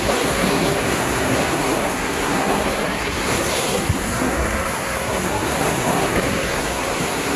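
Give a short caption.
Small, calm waves breaking and washing up on a sandy beach: a continuous rush of surf that swells and eases slowly.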